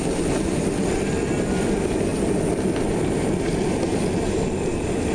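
Steady low rumble of a moving motorcycle, mixed with wind buffeting the microphone.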